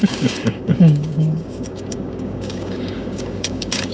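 Paper fast-food packaging crinkling and clicking as it is handled, in short scattered bursts. There is a brief wordless voice at the start.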